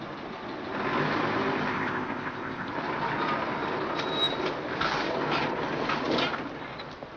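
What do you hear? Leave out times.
Old motor vehicles manoeuvring.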